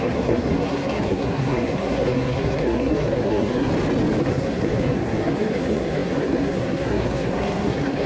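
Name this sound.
freight train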